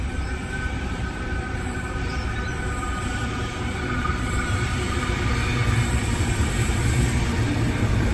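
Tangara electric train approaching, its rumble on the rails growing steadily louder as it draws near.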